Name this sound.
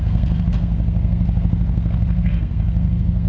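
motorcycle engine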